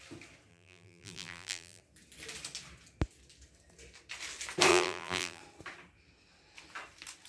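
Footsteps and scuffing over a debris-littered floor, in irregular scrapes and knocks. A sharp click comes a little past two and a half seconds in, and a louder scraping rustle about four and a half seconds in.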